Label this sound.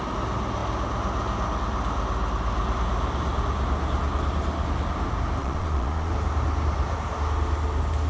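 diesel locomotive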